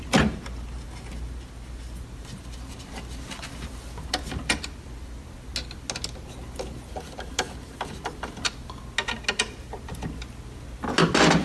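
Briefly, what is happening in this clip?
Small clicks and ticks of a screwdriver working the screws of a lock's metal faceplate.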